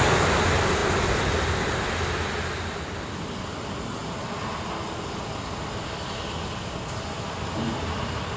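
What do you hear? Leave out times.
Wuppertal Schwebebahn suspended monorail car running along its overhead steel track.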